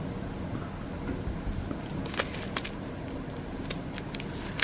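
Light, scattered clicks and crinkles of a small plastic zip bag of round resin diamond-painting drills being handled and turned, a handful of ticks mostly in the second half, over a low steady background hum.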